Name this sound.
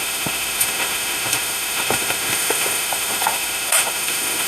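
click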